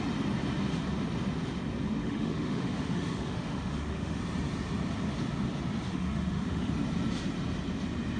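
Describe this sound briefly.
Passenger carriages rolling slowly past: a steady rumble of wheels on the rails.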